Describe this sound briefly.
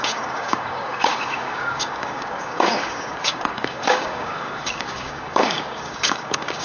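Tennis rally on a hard court: a string of sharp pops as the ball comes off the rackets and bounces on the court, at uneven spacing.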